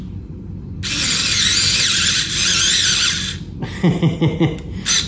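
Hawkeye 3.6 V cordless screwdriver's small motor whirring as it drives a Phillips screw into pressure-treated 4x4, in two runs with a quick series of about five clicks between them. The owner calls it the wrong wood for this little driver.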